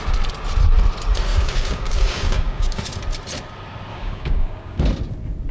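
Foil-lined metal baking tray scraping and rattling as it slides onto an oven rack, then the oven door shuts with a single knock near the end.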